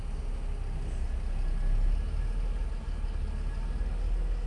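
Steady low background rumble, engine-like in character.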